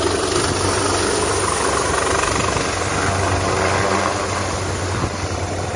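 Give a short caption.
Helicopter rotor and engines running loud while it hovers close overhead.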